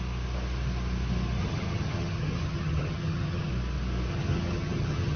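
Tabby cat purring steadily as it is stroked, a low even rumble.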